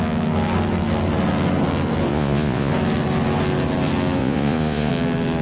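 Engines of a four-plane formation of propeller aerobatic aircraft droning overhead, the engine pitch slowly sliding as the formation flies past.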